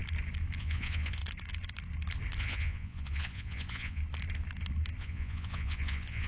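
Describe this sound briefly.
Strong wind buffeting the microphone of a deck-mounted camera on a yacht in heavy weather, a constant low rumble. Over it, the hiss of breaking waves and spray swells and fades, with a crackle of water drops striking the camera.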